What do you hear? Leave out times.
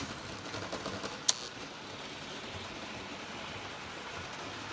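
Hornby OO scale Emily model locomotive and its coaches running on model railway track.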